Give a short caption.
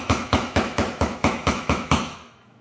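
Seasoning canister being shaken hard.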